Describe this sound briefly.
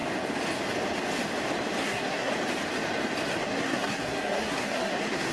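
Empty DMIR iron ore hopper cars of a freight train rolling past: a steady rolling rumble, with the clatter of wheels over rail joints.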